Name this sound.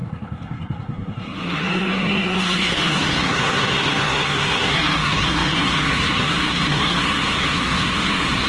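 sawmill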